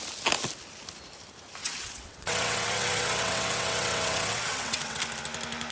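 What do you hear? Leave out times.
Cut mimosa branches rustling and scraping as they are dragged over brush.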